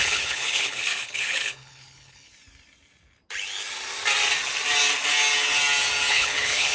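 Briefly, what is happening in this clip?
Corded handheld power tool with an abrasive disc grinding rust and paint off a steel post.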